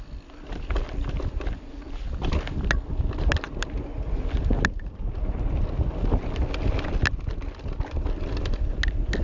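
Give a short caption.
Wind buffeting the microphone and a Cube Stereo Hybrid 140 e-mountain bike rattling down a rough dirt downhill trail, with a steady rumble and many sharp clicks and knocks from the bike and tyres.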